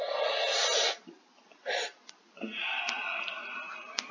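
A person breathing hard through the mouth against the burn of very spicy snack puffs: a loud rushing breath about a second long, a short one, then a longer, quieter one. A sharp crunch comes near the end as a puff is bitten.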